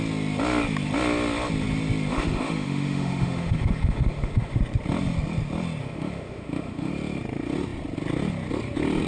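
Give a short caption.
Dirt bike engine revving up and down while riding a rough trail.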